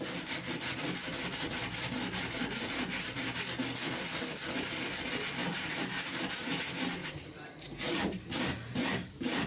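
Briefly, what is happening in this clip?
A hand brush scrubbing along a rough-sawn wooden roof beam in rapid back-and-forth strokes.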